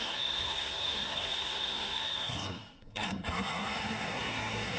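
Milwaukee M18 cordless drill with a countersink bit drilling through aluminium diamond plate into the wooden transom. It makes one steady whining run that winds down after about two and a half seconds, then a short pause and a click, and then a second steady run.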